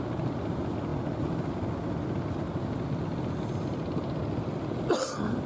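Steady low hum of a wooden fishing boat's engine over the wash of the sea. About four and a half seconds in comes a short, sharp, loud sound close by, and a fainter one about a second later.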